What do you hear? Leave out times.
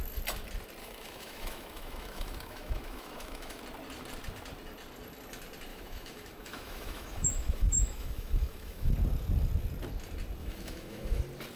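City bicycle with a front wire basket rolling over paved street: uneven low rumble and rattle from the ride.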